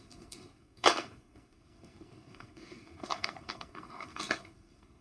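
Handling of fishing lures and tackle close to the microphone: a sharp knock about a second in, then a run of small clicks and rustles a couple of seconds later.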